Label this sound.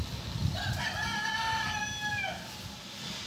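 rooster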